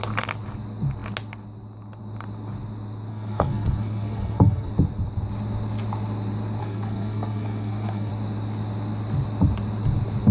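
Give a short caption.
Grey slime being squeezed and kneaded by hand, giving several short squelches and pops, over a steady low hum.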